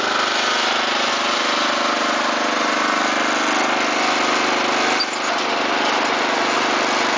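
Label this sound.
mixer engine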